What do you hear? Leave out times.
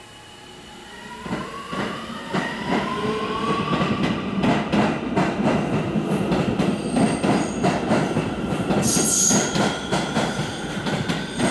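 R211A subway train accelerating out of the station: its motors whine, rising in pitch as it pulls away.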